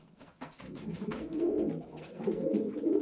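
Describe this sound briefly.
Homing pigeons cooing: low, warbling coos in several bouts.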